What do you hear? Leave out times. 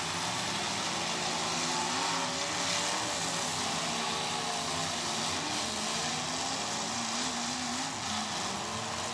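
Several demolition derby cars' engines revving up and down at once, overlapping as the cars drive and ram each other on dirt.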